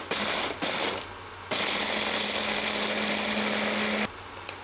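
Electric mini chopper grinding almonds with sugar and cinnamon. Its motor gives three short pulses in the first second or so, then runs steadily for about two and a half seconds and stops abruptly.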